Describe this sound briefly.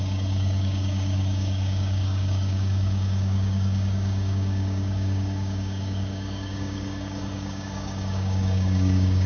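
Vehicle engine idling steadily at a standstill, a low even hum.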